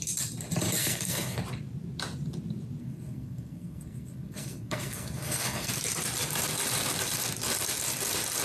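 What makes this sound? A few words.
plastic bag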